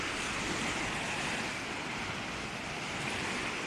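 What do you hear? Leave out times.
Small waves breaking and washing up on a sandy beach: a steady rush of surf that swells gently now and then.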